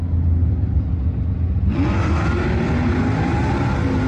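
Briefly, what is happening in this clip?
Muscle car engines rumbling at the starting line of a drag strip.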